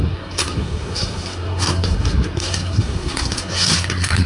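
Paper packaging rustling and crinkling as toy parts are unwrapped and handled, in irregular short crackles and light clicks.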